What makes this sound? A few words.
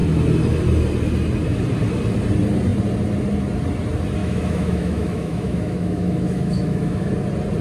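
machinery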